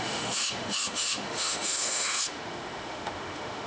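Aerosol brake cleaner sprayed in five quick hissing bursts, the last one the longest, into a rear brake caliper bracket's slide-pin bore to rinse out old grease and grime.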